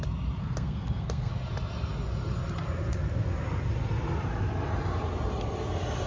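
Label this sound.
airplane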